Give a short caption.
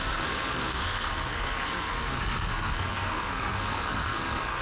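Steady outdoor background hiss with no clear single event.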